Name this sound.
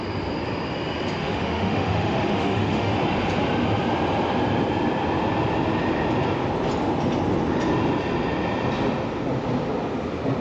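subway train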